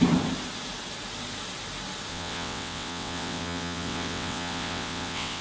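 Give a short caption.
Helicopter underwater escape training cabin (HUET dunker) being capsized in a pool: a steady rushing hiss of water and air as it rolls under.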